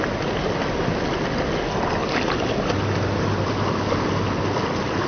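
Fast, shallow river water rushing over riffles: a steady wash.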